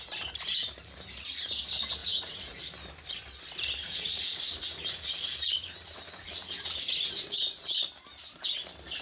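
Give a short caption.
A flock of budgerigars chattering.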